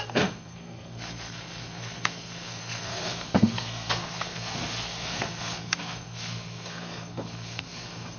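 Rustling and a few light clicks and knocks as stainless steel cookware is rummaged for and handled, over a steady low hum.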